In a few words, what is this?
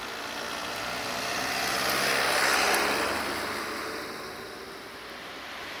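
vehicle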